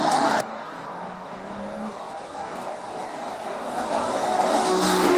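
Sports car engines as the cars drive past one after another: an Aston Martin Vantage passing close cuts off sharply just over half a second in. Then a Porsche convertible's engine approaches and grows louder near the end.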